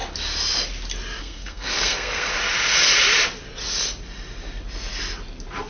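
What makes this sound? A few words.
breathing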